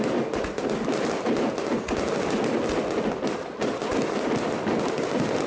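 Fireworks going off in a dense barrage: aerial shells bursting in quick succession, running together into a loud, nearly continuous stream of bangs and crackling.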